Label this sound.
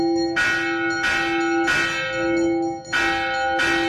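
bell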